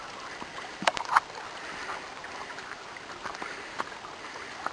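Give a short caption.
A small spring-fed stream running over stones, a steady hiss of flowing water.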